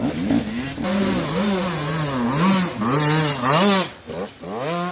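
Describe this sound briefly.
Off-road dirt bike engines revving hard on a steep hill climb, the pitch rising and falling over and over as the riders work the throttle.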